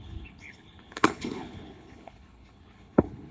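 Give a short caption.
A cricket bat hitting a ball again and again in knocking practice.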